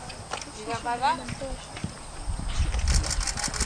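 Hoofbeats of a horse cantering on a sand arena, getting louder near the end as it comes close. About a second in, a short voice call rises in pitch.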